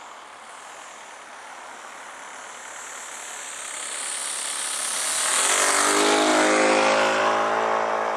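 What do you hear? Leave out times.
Radio-controlled model aeroplane engine flying past.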